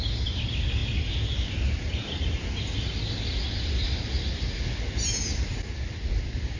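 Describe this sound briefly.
Outdoor ambience that starts abruptly after a moment of dead silence: a steady low wind rumble on the microphone.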